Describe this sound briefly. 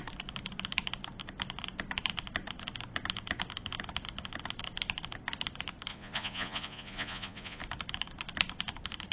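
Continuous typing on a Time RE mechanical keyboard: lubed OP Black switches in an aluminium plate, GMK doubleshot ABS keycaps and lubed stabilizers. A steady stream of keystrokes with a couple of short pauses.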